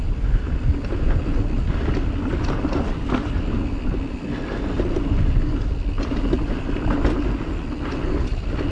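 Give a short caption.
Yeti SB140 full-suspension mountain bike ridden fast down a dirt singletrack: a continuous rumble of tyres on the trail with a steady low hum that comes and goes, and frequent sharp clicks and knocks from roots, rocks and the bike's drivetrain.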